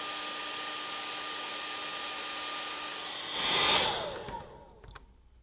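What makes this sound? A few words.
hair dryer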